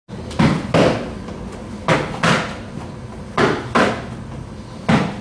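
Gloved hook punches landing on a partner's raised forearms as he covers his head, absorbing the blows on his arms. They come in quick pairs about a third of a second apart, four pairs spaced about a second and a half apart, each hit ringing briefly in the room.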